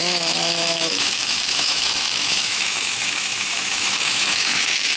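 Marinated chicken breast frying in oil in a pan, a steady sizzling hiss with fine crackle that grows a little louder near the end.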